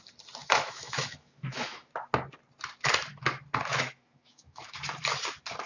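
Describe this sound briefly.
Hockey card box and packs being opened by hand: irregular crinkling, tearing and rustling of wrappers, cardboard and cards, in close bursts with short pauses.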